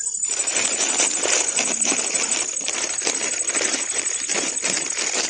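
Small clicks and rustling close by, from hands handling fishing tackle while the hook is rebaited with a cricket, over a steady high-pitched insect drone.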